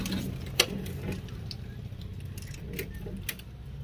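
A hand working in soil in a polythene-lined plastic crate: soft rustling with a few light, scattered clicks and clinks.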